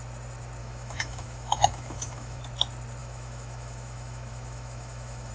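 A few sparse, faint clicks of a computer keyboard and mouse as a search term is typed, clustered between about a half and two and a half seconds in, over a steady low hum.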